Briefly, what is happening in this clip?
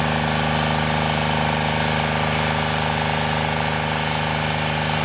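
Carlton SP 7015 self-propelled stump grinder's engine running steadily while the machine drives, an even, unbroken mechanical drone.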